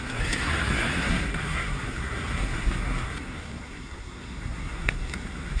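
Snowboard sliding through deep snow: a hiss of the board in the snow that swells about half a second in and eases after the middle, over a steady low rumble of wind on the microphone, with a few light clicks.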